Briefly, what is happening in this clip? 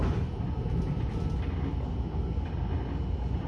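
A city tram running along its rails, heard from inside the car: a steady low rumble with a few faint clicks and rattles.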